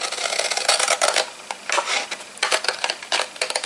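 A large sheet of patterned card stock rustling and crackling as it is handled and turned on a desktop, with many small irregular clicks.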